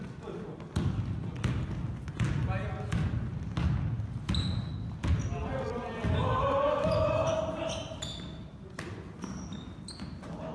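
Basketball bouncing on a hardwood gym floor, with sneakers squeaking and players calling out in a large gym. A loud call comes about halfway through.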